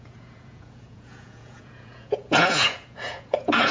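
A woman coughing hard, two loud bursts about a second apart after a couple of seconds of quiet, each with a quick breath in just before it. She has been sick.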